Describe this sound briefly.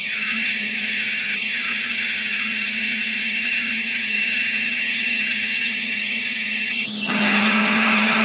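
Countertop blender motor running steadily, blending a thick mix of banana, frozen non-dairy dessert, coconut milk and peanut butter.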